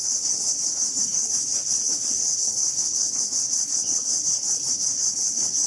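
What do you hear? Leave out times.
Loud, continuous high-pitched buzz of cicadas, pulsing rapidly and evenly without a break.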